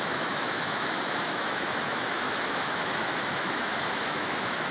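Floodwater from an overflowing reservoir pouring over its spillway and rushing downstream in a steady, churning torrent.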